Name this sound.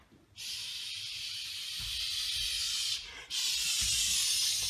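person hissing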